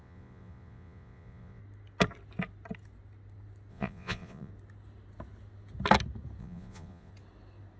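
Handling noise from an old Brno-made Persian Mauser rifle: a handful of short sharp clicks and knocks of its metal fittings and sling swivel, the loudest about five and a half seconds in, over a steady low hum.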